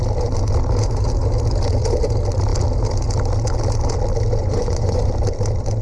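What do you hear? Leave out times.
Steady, loud rumble and rattle of a ride down a gravel forest track at moderate speed, with a crackle of stones under the tyres over the top.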